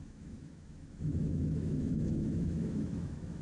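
Thunder rumbling low, swelling suddenly about half a second in and then slowly dying away.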